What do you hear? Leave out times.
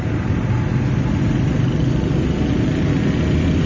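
Coach bus with a loud straight-through "jet darat" aftermarket exhaust, its diesel engine running with a steady low drone as it drives along, heard from a motorcycle following close behind.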